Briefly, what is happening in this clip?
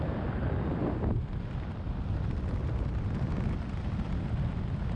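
Wind rushing over a skydiver's camera microphone in a steady, loud roar.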